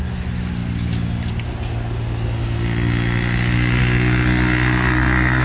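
Small petrol engine running steadily at low speed, getting gradually louder, with a few faint knocks.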